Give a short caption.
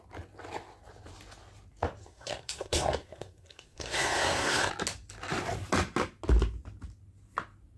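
A cardboard box being opened by hand.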